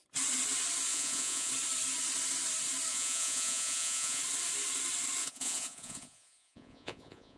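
Drill running an annular cutter through a steel plate: a steady motor hum with the high hiss of the teeth cutting metal. It stops about five and a half seconds in and dies away, and a fainter sound with a single click follows near the end.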